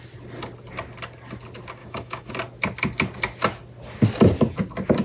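Keys of a Redragon compact mechanical keyboard being pressed: scattered light key clicks, then a louder, quicker run of keystrokes about three and a half seconds in. The keys click and clack without rattling.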